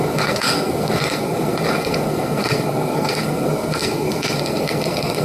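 Wooden pepper mill being twisted by hand, grinding peppercorns with faint, irregular crunching clicks, and one sharper click about half a second in.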